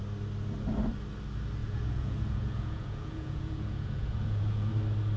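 Steady low mechanical hum, with a brief short sound about a second in.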